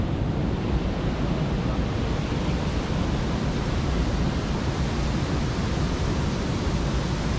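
Waterfall: a loud, steady rush of water falling hard.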